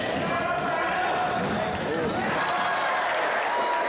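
Futsal match sound in a large sports hall: many voices shouting and calling, echoing, with the sharp knocks of the ball being kicked and bouncing on the hall floor.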